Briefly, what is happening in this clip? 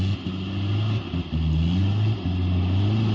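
Toyota Land Cruiser 4x4's engine revving hard under load as it climbs a deep, rutted mud track. The engine note rises and falls with the throttle and drops out briefly several times.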